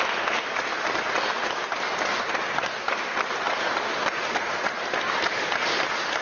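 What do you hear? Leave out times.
Audience applauding.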